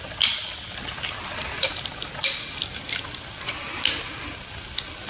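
Short sharp plastic clicks and small taps from the body shell of a Hubsan X4 H107L mini quadcopter being handled and pressed back together during reassembly. Four louder clicks fall at irregular intervals among fainter ticks.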